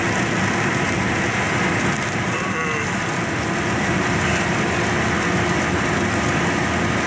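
Steady, loud rumbling noise of a running vehicle, even throughout, with a brief faint sliding tone about two and a half seconds in.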